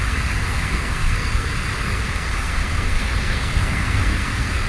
Nanjing Rd., Taitung - Construction noise
Construction noise, Binaural recordings, Zoom H4n+ Soundman OKM II ( SoundMap2014016 -20)